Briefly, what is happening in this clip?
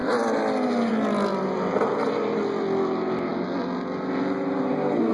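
Endurance race cars' engines at full throttle passing one after another, each engine note dropping in pitch as the car goes by. Between passes the engines of other cars around the circuit run on continuously.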